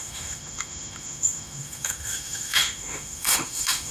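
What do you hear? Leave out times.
Handling of blue masking tape and a light laser-cut model glider tail part on a workbench: a few sharp clicks and taps.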